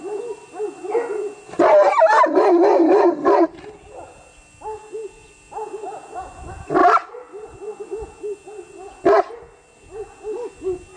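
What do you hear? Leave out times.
Caucasian Shepherd dog vocalising in long, wavering whining howls, broken by several sharp barks.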